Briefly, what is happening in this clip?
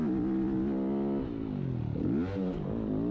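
Motocross bike engine being ridden hard around a dirt track, its pitch rising and falling over and over as the throttle opens and closes through the shifts and corners.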